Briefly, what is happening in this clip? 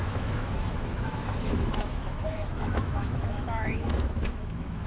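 Wind buffeting a bicycle-mounted action camera's microphone while riding through city traffic.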